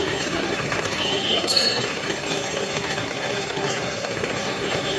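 Steady din of a busy street market, with a small engine running close by. A short sharp click comes about two seconds in.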